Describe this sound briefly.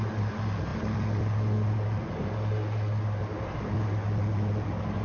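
Grasshopper 125V61 zero-turn riding mower running while cutting grass: a steady low engine drone that holds one pitch.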